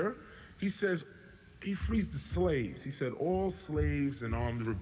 Emancipation Proclamation - Lincoln frees the slaves, KRS-One 1990